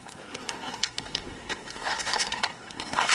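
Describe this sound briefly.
Large crabs' hard shells and legs clicking and scraping against a metal pot as hands shift them, in irregular sharp clicks.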